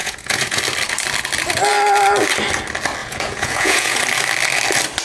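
Plastic blister and cardboard packaging of an action figure crinkling and crackling as it is worked open by hand, with a dense run of small crackles and clicks.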